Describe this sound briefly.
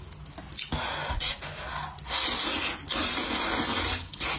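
Wide hand-made noodles in soup slurped in repeated bursts.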